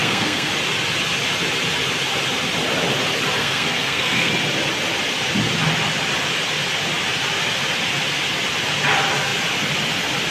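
Steady din of sawmill machinery running, with a knock near the middle and another near the end.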